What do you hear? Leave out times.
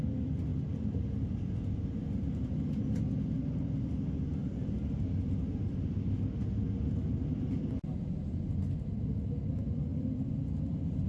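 Bus driving, heard from inside the passenger cabin: a steady low rumble of engine and road noise, with a faint engine tone that slowly rises and falls.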